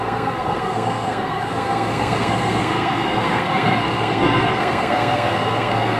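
Running sound inside a Chiba New Town Railway 9100 series motor car with WN drive, at steady speed: rail and wheel noise with a steady whine from the gearing and traction motor.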